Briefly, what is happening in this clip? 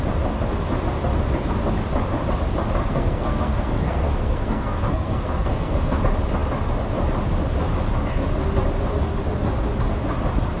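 Long metro escalator running: a steady low rumble and rattle of the moving steps, echoing in the tunnel.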